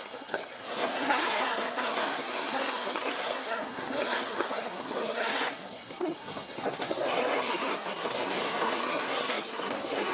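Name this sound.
snowboard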